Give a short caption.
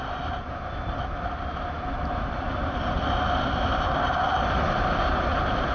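Rushing airflow and wind buffeting on the camera's microphone in paraglider flight.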